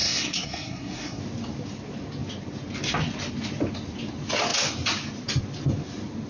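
Scattered knocks and light rattles as two kittens tussle and bump against the glass-and-aluminium walls of a display enclosure. The loudest come about four and a half to five and a half seconds in, over a steady low background hum.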